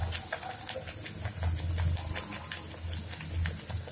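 Bhatura dough deep-frying in hot oil in a kadhai: the oil crackles with many scattered, irregular sharp pops over a low hum.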